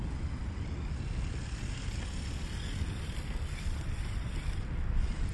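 Wind buffeting the microphone: a steady low rumble with a little hiss, growing slightly louder near the end.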